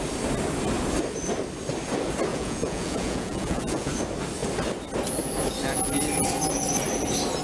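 Electric commuter multiple-unit train, a Chinese-built CNR 3000 series, moving along the platform with a steady rumble of wheels and running gear and occasional sharp clicks. From about four and a half seconds in, a steady high-pitched wheel squeal sets in over it.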